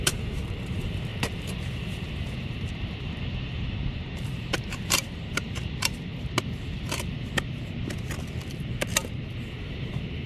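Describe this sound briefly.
A pick and rock hammer striking and prying at loose, crumbly rock, with stone fragments clinking and clattering in irregular sharp clicks over a steady low rumble.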